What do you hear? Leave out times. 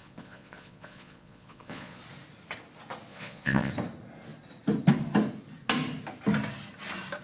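A DeWalt jigsaw cutting a wooden board runs for a moment and stops. After a short gap, the wooden pattern board rubs, scrapes and knocks against the steel frame rails as it is pushed and worked into place for a test fit.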